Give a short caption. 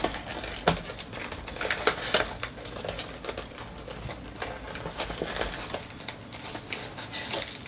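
Sealed trading card packs and their box being handled and torn open: wrappers crinkling and tearing, with scattered sharp rustles coming in clusters.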